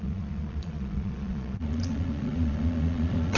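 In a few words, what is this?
revolver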